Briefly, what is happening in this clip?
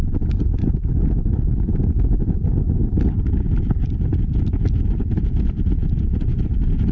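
Wind buffeting a microphone held out of a moving car's open window, over steady tyre and road noise: a loud, even low rumble with no change throughout.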